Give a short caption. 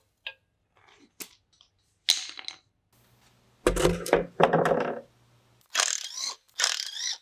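Metal hand tools clinking and scraping on old brake lines and drum brake hardware.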